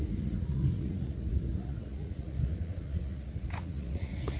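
An insect chirping: a thin, high, steady trill that pulses about twice a second, over a low rumble.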